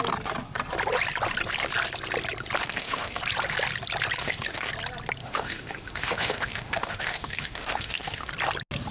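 Hands scrubbing a raw cow tongue and liver in a plastic basin of water: irregular splashing and sloshing with many small wet slaps. It breaks off abruptly near the end.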